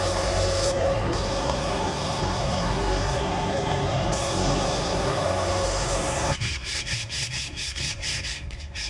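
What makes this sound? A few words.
sandpaper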